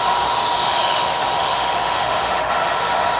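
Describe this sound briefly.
HO scale model BNSF diesel locomotives running past with a steady engine-like drone and a constant whine.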